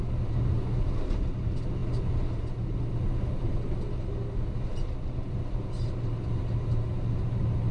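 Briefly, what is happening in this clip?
Tractor-trailer truck engine running under way, heard from inside the cab as a steady low drone with road noise.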